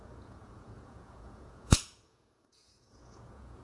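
Cosentyx Sensoready autoinjector pen giving one sharp click about two seconds in, the pop that marks the dose as nearly delivered, after which the pen is held another ten seconds.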